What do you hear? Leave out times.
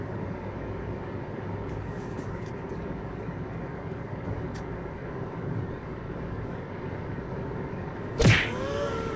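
Steady engine and road noise of a car driving along a city street, heard from inside the car.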